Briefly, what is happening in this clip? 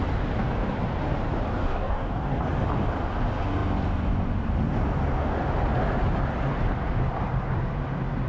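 A vehicle running steadily: a continuous low engine rumble under a broad hiss of motion and air.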